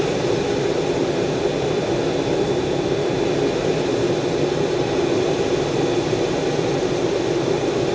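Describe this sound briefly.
Steady jet engine and airflow noise heard inside a fighter jet's cockpit in flight.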